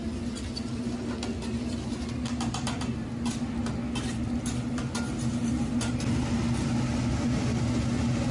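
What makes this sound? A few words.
spatula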